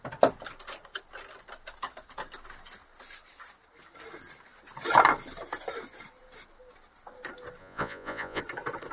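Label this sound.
wood lathe chuck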